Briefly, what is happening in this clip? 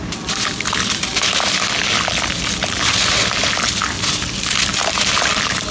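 Dry red soil and clay clumps crumbled by hand: a gritty, crackling trickle of falling crumbs.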